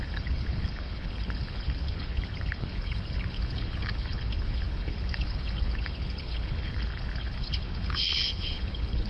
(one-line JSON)
{"title": "Waterway, Ham Wall Nature Reserve", "date": "2011-11-19 18:41:00", "description": "Water, Hydrophone, wetlands, underwater, fish, eel, plants", "latitude": "51.15", "longitude": "-2.77", "altitude": "1", "timezone": "Europe/London"}